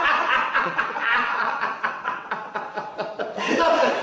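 A man laughing hard, a long run of quick chuckles with no words, getting louder again near the end.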